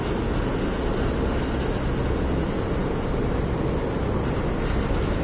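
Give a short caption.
Small geared DC motor running steadily as it turns the antenna mount.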